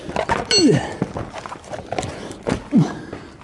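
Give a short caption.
Hands-on work at a car's front wheel arch: shuffling and scraping.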